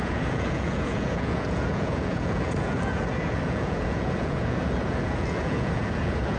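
Steady city background noise, a low rumble of distant traffic, with a single click about two seconds in.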